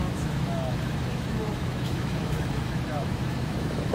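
A vehicle engine idling with a steady low hum, with faint voices in the background.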